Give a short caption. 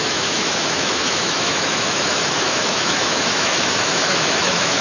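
Waterfall rushing: a steady, even sound of falling water with no breaks.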